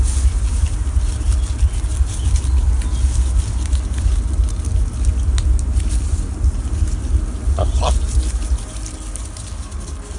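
Domestic geese feeding close by, giving a few short calls: one at the start and two quick ones about seven and a half seconds in. These sit over a steady low rumble that drops away about eight and a half seconds in.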